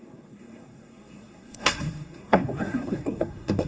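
A five iron striking a Vice Pro Soft golf ball off a hitting mat: one sharp crack a little under two seconds in. It is followed at once by a louder knock and a few more thuds over the next second.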